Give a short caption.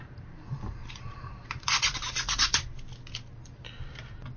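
Protective plastic film being picked at and peeled off a plexiglass (acrylic) panel.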